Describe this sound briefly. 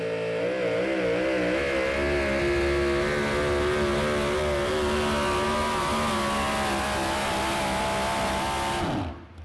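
Modified 4x4 pulling truck's engine at full throttle pulling the sled.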